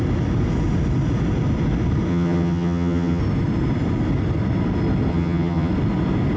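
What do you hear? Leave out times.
Cabin sound of a Boeing 737-800 landing, heard over the wing: steady engine whine on short final.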